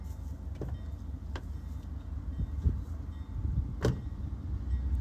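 Diesel freight train rumbling low and steady, with a couple of sharp metallic clanks, the loudest about four seconds in.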